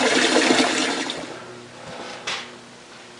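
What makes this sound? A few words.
running water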